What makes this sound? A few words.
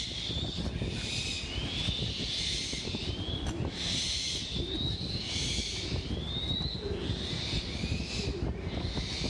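black-winged kite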